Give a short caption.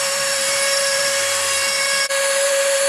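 A Shapeoko 2 CNC machine's rotary-tool spindle runs at a steady high whine while its fine engraving bit cuts letters into soft wood.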